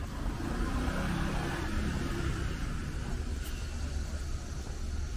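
Street ambience: a steady low rumble, with a vehicle going by in the first half.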